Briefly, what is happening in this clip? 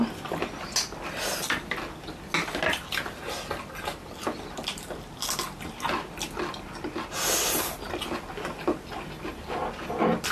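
Close-miked eating sounds: chowmein noodles being slurped and chewed, with chopsticks clicking against plates and bowls.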